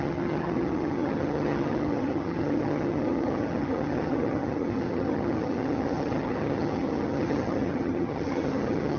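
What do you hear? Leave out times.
Seoul Subway Line 5 electric train running between stations, heard inside the passenger car: a steady, even rumble of wheels on the track and car body.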